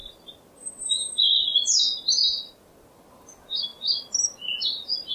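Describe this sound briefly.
Small birds chirping and tweeting throughout.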